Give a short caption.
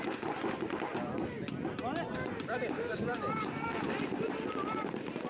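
Paintball markers firing in rapid strings, a dense run of fast pops that keeps going almost throughout, with players' shouted calls mixed in.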